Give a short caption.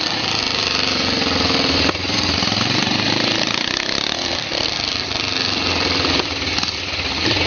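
The 441 BSA Metisse's single-cylinder four-stroke engine running loud and continuously under race throttle, heard from on board the motorcycle, with the level dipping briefly a few times.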